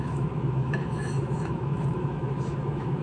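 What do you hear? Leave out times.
Steady low hum of background appliance or room noise, with a few faint soft clicks as fingers loosen steamed sticky rice in a glass bowl.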